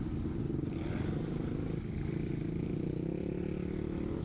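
Can-Am Renegade 1000 XXC ATV's V-twin engine running steadily under way, its pitch holding fairly even with small changes in throttle.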